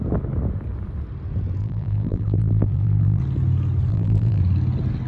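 Wind rumbling on the microphone, joined about one and a half seconds in by the steady low hum of a motor vehicle's engine running, which eases off near the end.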